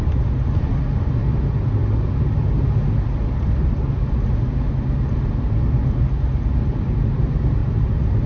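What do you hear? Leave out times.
Catless, straight-piped 2015 Ford Taurus Limited cruising at a steady speed: a continuous low exhaust drone mixed with road noise, with no revving or pops.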